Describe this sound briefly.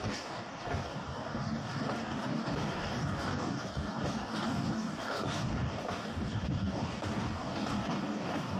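Pakistan Railways passenger coaches rolling past as the train departs: a steady rumble with the wheels clicking and clattering irregularly over the rail joints.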